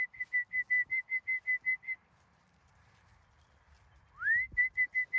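A shepherd whistles to call in a ewe flock. A quick run of short high pips, about six a second, is followed about four seconds in by a whistle sliding up in pitch and another run of pips.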